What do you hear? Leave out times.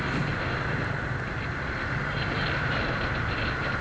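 Steady, even rumble of dense motorbike traffic, heard from a moving bike: engines and road noise blended into one constant din.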